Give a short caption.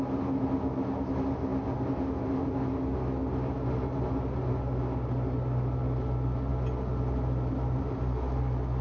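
Cab sound of the Beh 2/4 no. 72 electric rack railcar climbing steadily at 24 km/h in rack mode: its traction motors and rack drive make a steady hum with several held tones.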